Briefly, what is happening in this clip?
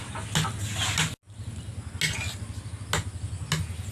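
A metal spoon mashing ripe mango pulp in a plate.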